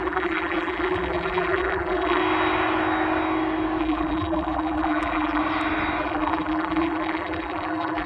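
Airbus A300-600ST Beluga's twin General Electric CF6-80C2 turbofans running at taxi power: a steady hum with a faint high whine over a rushing hiss that swells about two seconds in.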